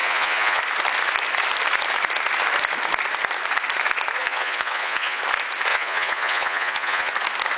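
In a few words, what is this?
applause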